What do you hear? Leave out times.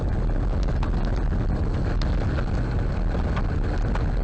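Road noise of a car driving on a gravel road, heard from inside the car: a steady loud rumble of tyres on loose gravel, with many small irregular clicks and rattles throughout.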